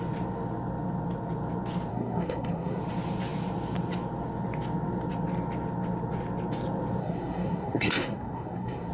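Soft handling noises as a snake egg is picked out of a plastic egg tub, over a steady background hum, with one sharp knock about seven and a half seconds in.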